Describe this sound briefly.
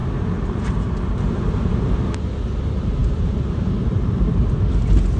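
Steady low rumble of a car on the road, heard from inside its cabin: engine and tyre noise while driving at a steady pace.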